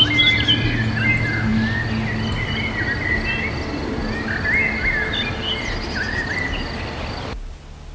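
Several songbirds chirping and warbling in quick, overlapping phrases over a steady background hiss, which stops abruptly about seven seconds in.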